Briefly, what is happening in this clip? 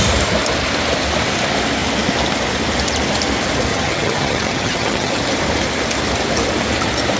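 Livestock bleating a few times over steady background noise.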